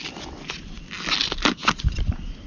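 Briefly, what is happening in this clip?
Plastic packaging on a pack of brats being cut and torn open with a knife and multitool, the plastic crinkling.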